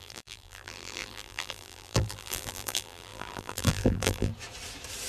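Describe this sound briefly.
Low cooing bird calls, with a few dull knocks and bumps from a wooden-handled cleaning tool against the wooden cage frame.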